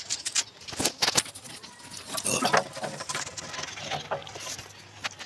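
Plastic water pipe and its fittings being handled: a run of light clicks and knocks, closely spaced in the first second and a half, then sparser taps.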